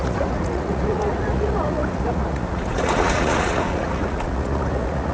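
Wind rumbling on the microphone, with faint distant voices and a brief rush of noise about three seconds in.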